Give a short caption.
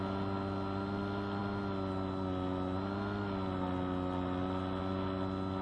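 Electric motor and propeller of a Swift II FPV plane, heard faintly through its small onboard microphone.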